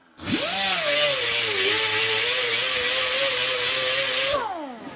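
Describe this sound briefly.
Air-powered right-angle die grinder with a sanding disc grinding a lip off a cast aluminium wheel's centre.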